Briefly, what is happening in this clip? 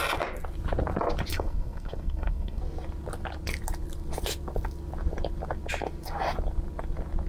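Close-miked eating of strawberry crepe cake and fresh strawberries: wet chewing and lip-smacking with many small mouth clicks, over a steady low hum.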